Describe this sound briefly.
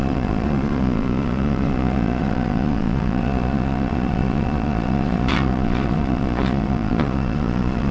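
John Deere S680 combine running, heard from inside the cab.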